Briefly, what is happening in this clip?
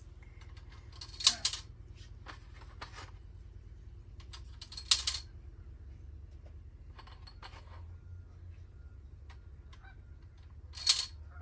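Plastic Connect Four checkers clicking as they drop into the upright grid.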